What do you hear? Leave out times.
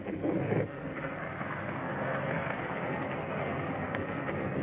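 Vintage automobile engines running at speed, their pitch rising and falling repeatedly as the cars accelerate and ease off, with a few sharp clicks. The sound is muffled, with no high end.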